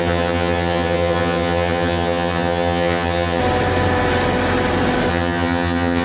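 Vertical hydraulic clothes baler's electric motor and hydraulic pump running steadily with a mechanical hum made of several steady tones, while the ram presses a bundle of cloth; a lower tone joins about four and a half seconds in.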